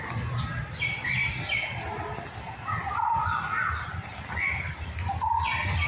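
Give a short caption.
Outdoor birdsong from several unseen birds over a steady high hiss.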